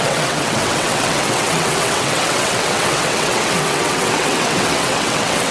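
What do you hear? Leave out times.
A waterfall in a rocky gorge running steadily: an even, unbroken rush of falling water.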